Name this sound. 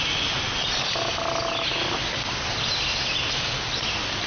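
bird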